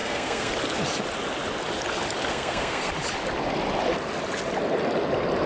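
Steady rushing of a shallow river's current.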